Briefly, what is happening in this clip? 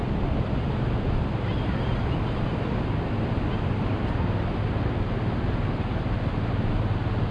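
Steady rush of surf breaking along a sandy beach.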